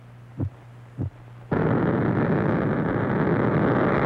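A heartbeat thumping a little under twice a second over a low hum, then about a second and a half in the loud, steady noise of the Mercury-Atlas rocket's engines at liftoff cuts in suddenly and covers it.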